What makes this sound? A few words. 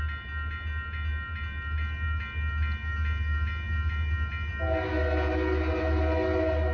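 crossing bell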